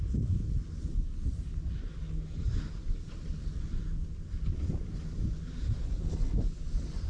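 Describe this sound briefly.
Wind rushing over the microphone on a moving chairlift: a steady low rumble with a few short clicks and knocks.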